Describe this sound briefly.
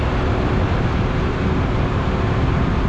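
Steady road noise of riding along a city street among motorbikes, with a constant low rumble of engines, tyres and moving air.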